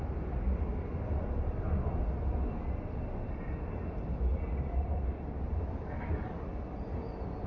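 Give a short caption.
Paris Métro trains at an underground platform: a steady low rumble of running trains.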